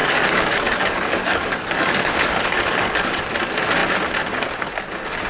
Rain Hitting Window [1]
Rain hitting the window.
(I’m a student and would love to upgrade my audio gear, so if you like/download any of my audio then that would be greatly appreciated! No worries if not).
Looking for more audio?
field-recording, weather, nature, rain, rain-hitting-window, pouring-rain